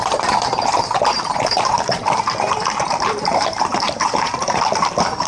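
Hooves of a column of horses clopping on a paved road, a dense, irregular clatter of many hoofbeats.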